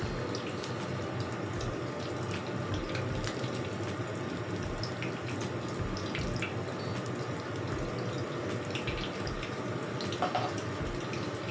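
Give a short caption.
Batter-coated vegetable fritters deep-frying in a wok of hot oil.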